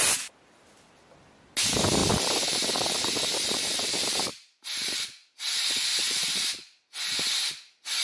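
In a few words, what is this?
fuel injector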